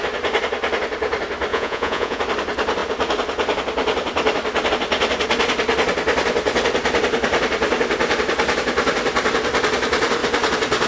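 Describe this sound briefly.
Steam locomotive hauling a train of coaches past at close range, its exhaust beating rapidly and steadily while heavy smoke pours from the chimney, with the coaches rattling over the rail joints as they go by.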